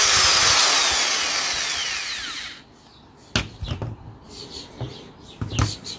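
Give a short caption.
Skil corded two-speed electric drill running with no load.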